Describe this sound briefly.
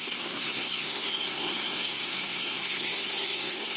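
Stihl MS260 chainsaw's two-stroke single-cylinder engine running steadily at idle, now starting and running after its no-start fault was worked on.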